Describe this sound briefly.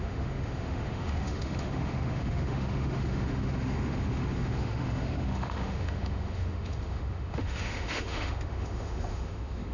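2008 Chevrolet cube truck's engine idling steadily, heard from inside the cab as a low hum.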